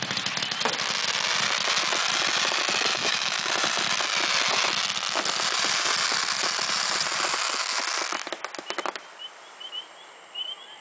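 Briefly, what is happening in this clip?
Fireworks.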